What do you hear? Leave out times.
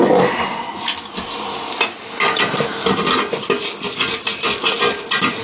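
A few metal handling knocks.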